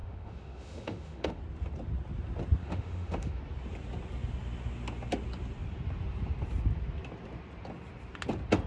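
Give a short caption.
Plastic car door trim panel being pushed back onto the door: scattered clicks and knocks as it is handled and pressed into place.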